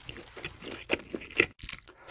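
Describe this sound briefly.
Biting into and chewing a slice of cheese pizza close to the microphone, with crisp crunches from the bread.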